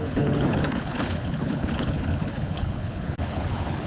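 Spring water running steadily from taps into plastic bottles, with sharp knocks as plastic bottles in a crate are handled. Near the end a small waterfall splashes.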